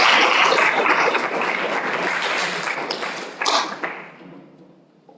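Audience applauding, the clapping dying away over the last couple of seconds, with one sharper knock about three seconds in.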